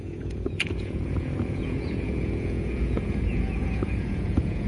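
Outdoor pondside ambience: a steady low rumble that swells in over the first second, faint bird chirps, and a sharp click about a second in.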